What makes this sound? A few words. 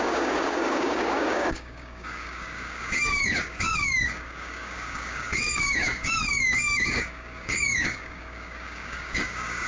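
CB radio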